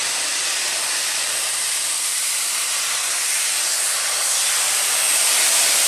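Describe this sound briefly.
John Deere heavy super stock pulling tractor's turbocharged diesel engine at full power under the load of the sled, a loud rushing roar with a steady high turbo whistle.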